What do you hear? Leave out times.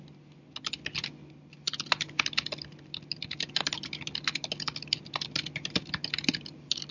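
Typing on a computer keyboard: quick runs of key clicks, broken now and then by short pauses.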